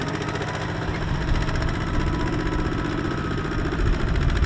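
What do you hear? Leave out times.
Single-cylinder diesel engine of a two-wheel walking tractor chugging steadily under load as it pulls a trailer of rice sacks, its pitch wavering as the load changes.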